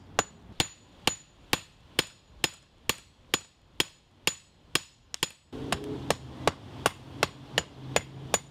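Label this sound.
hammer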